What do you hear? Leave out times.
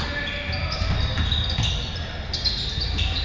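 Basketball game on an indoor court: a ball bouncing on the floor.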